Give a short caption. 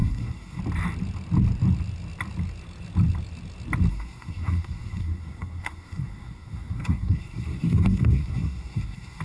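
Water slapping against the hull of a small flats boat, with irregular low thuds and knocks on the deck.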